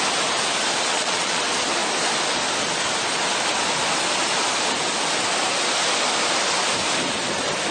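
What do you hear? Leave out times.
Torrential downpour with squall wind gusting through the trees.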